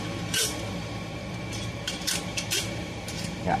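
A few short metallic clicks and clinks of small parts being handled as a muffler bolt is fitted to a chainsaw. The two loudest come near the start, about half a second apart, with fainter ones later.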